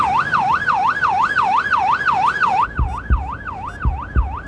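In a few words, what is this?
ambulance siren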